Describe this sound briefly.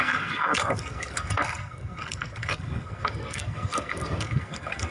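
Water splashing and trickling around a small fishing boat, with scattered light knocks and clicks throughout.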